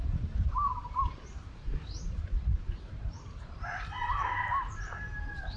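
A rooster crowing once, a call of almost two seconds starting about three and a half seconds in, with a shorter call near the start. Small birds give short rising chirps throughout, over a low rumble.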